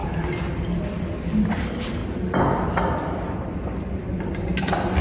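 A few light clinks and knocks of glass as a glass water bottle is set down and a drinking glass is handled. The sharpest knock comes about two and a half seconds in.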